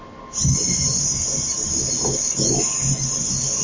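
The wheel servos of a small two-wheeled Arduino robot whirring as it drives, starting about half a second in. After about two seconds the whir breaks very briefly as the robot stops, then carries on through a short right turn and a second forward run.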